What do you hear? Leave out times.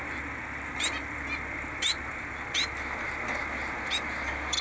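Caged finches chirping: many short, sharp high calls at irregular intervals over a steady background hiss.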